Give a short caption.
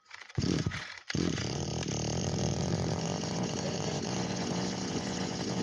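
Komatsu 26 cc two-stroke engine being pull-started: a few sputtering firings.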